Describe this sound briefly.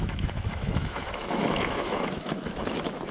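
Mountain bike rolling down a loose, rocky trail: tyres crunching and clattering over loose stones and the bike rattling, with wind rumbling on the microphone.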